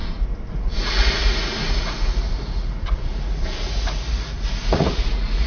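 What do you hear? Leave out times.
A man's slow, deep breaths, each a long hiss that swells and fades, over a low steady hum.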